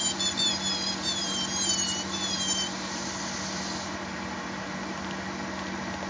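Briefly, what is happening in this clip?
Corded handheld rotary tool running at a steady speed.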